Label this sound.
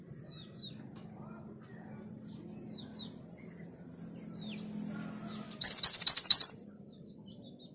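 minivet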